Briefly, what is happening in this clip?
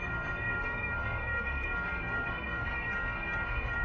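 Railroad crossing bell ringing steadily while a light rail train passes over the crossing.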